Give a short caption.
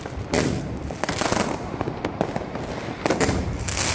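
Fireworks and firecrackers going off on all sides: a dense, irregular barrage of sharp bangs, shell bursts and crackling with no let-up.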